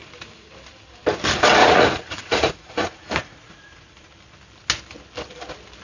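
Metal tongs and a charred sal-leaf parcel knocking and scraping on the steel grate of a gas stove: a cluster of rustling clatters in the first few seconds, then one sharp metallic click about five seconds in.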